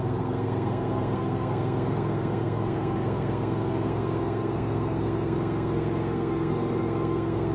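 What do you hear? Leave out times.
Front-loading washing machine draining with water still in the drum.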